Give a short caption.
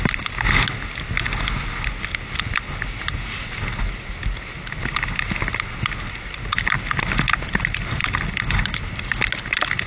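Irregular sharp clicks and knocks of climbing gear and the body-mounted camera being jostled as a climber moves on rock, over a low rumble of wind and handling on the microphone.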